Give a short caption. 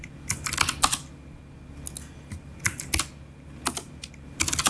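Computer keyboard keys clicking in three short bursts of typing, entering numbers into fields.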